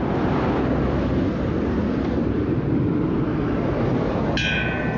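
Steady vehicle rumble with road or wind noise. About four and a half seconds in, a high-pitched squeal of several tones cuts in suddenly.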